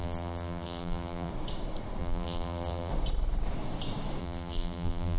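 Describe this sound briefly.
Insects calling.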